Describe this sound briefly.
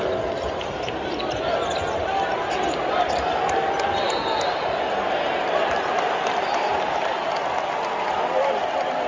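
Basketball dribbled on a hardwood arena court, with short knocks throughout, over the steady chatter of a large arena crowd.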